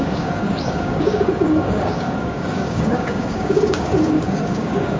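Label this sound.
pigeon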